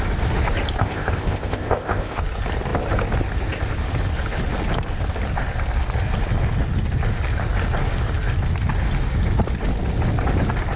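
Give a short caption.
Wind buffeting the microphone while a mountain bike rides a dry dirt singletrack, with tyres crunching on loose dirt and the bike rattling over rough ground.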